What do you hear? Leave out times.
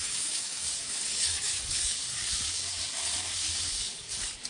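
Garden hose trigger nozzle spraying water onto a wet puppy's coat, a steady hiss of spray with splashing.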